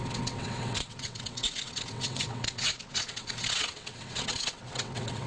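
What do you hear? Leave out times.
Foil baseball card pack wrapper crinkling and crackling as the pack is opened by hand.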